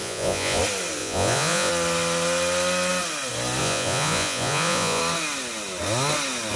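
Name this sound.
chainsaw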